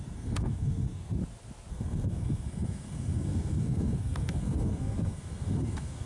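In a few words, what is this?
wind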